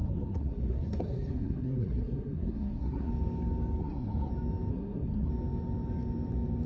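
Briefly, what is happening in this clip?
Steady cabin drone of an Airbus A320-family airliner idling on the ground: low rumble of the idling jet engines and air system with a constant hum, and a few faint clicks.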